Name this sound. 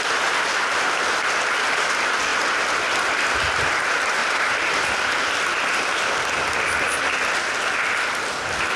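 applause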